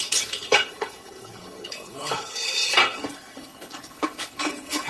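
Heavy cast-iron lid of a Dutch oven being set back on the pot with a metal lid lifter: a series of separate sharp metal clanks and knocks as the lid settles and the lifter rattles against it.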